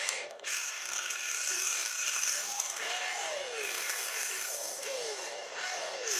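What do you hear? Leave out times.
Electric gear motors of an RC excavator whining as the boom, arm and bucket move, their pitch rising and falling as each motion starts and stops.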